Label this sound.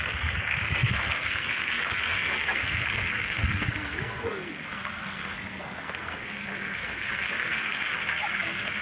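running water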